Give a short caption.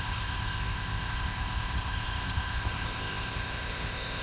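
Aérospatiale Alouette II helicopter in flight, heard from inside the open cockpit: a steady turbine whine over the dense low noise of the rotor and engine.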